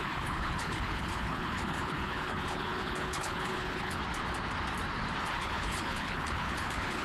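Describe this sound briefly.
Light rain falling: a steady hiss with frequent sharp ticks of raindrops striking a nearby hard surface, over a low background rumble.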